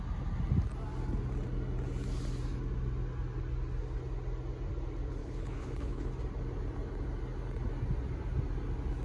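Ford Bronco's 2.3-litre EcoBoost four-cylinder idling steadily as a low hum, heard from inside the cabin, with a short thump about half a second in.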